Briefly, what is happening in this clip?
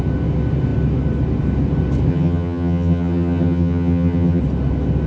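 Steady cabin noise of a Boeing 737-600 in flight, heard beside the wing: the low rumble of the CFM56-7B turbofan engines and airflow.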